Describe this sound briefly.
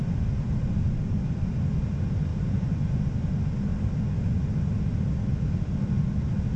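Airbus A320 flight-deck noise: a steady low rumble that holds at one level throughout.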